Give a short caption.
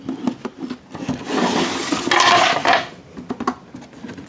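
Rummaging through household clutter: scattered knocks, clicks and clatters as objects are handled and moved.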